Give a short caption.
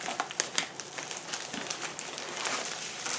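Clear plastic cellophane sleeve crinkling with irregular small crackles as it is handled and laid down on the table.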